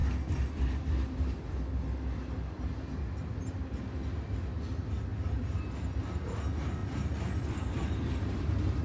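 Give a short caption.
CSX mixed freight train of tank cars, autoracks and covered hoppers rolling past close by: a steady, loud rumble with wheels clicking over the rail joints.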